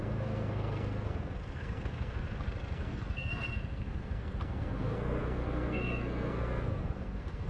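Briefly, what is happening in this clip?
Small motor scooter's engine running steadily at low speed, with road noise.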